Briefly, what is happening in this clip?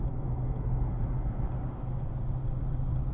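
Steady road and wind noise of a car cruising at highway speed, about 70 mph, heard from inside the cabin.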